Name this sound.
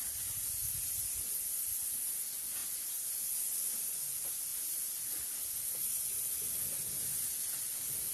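paint sprayer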